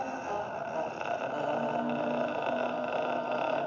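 Voices holding long, steady droning tones together, the pitches shifting every second or so.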